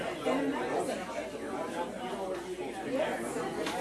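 Indistinct chatter of several people talking at once in a large hall, as groups hold separate conversations.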